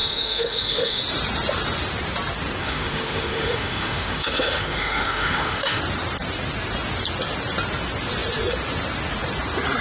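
Forest ambience with short, high chirps from small wild creatures and a brief buzz near the start, broken by two sharp clicks about four and five and a half seconds in.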